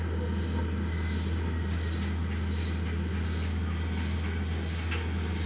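Steady low hum with a faint hiss above it, even throughout.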